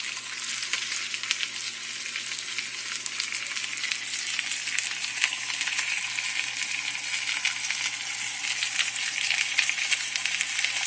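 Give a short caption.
A pork chop sizzling in a frying pan: a steady, dense sizzle full of small spattering pops.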